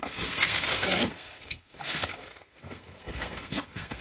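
Cardboard box and styrofoam packing rustling and scraping while a boxed mirror is handled, in irregular bursts with a quieter spell about one and a half to two and a half seconds in.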